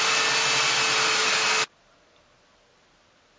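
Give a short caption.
Woodworking on a wooden hexagon shelf. First a few knocks as the wood is handled.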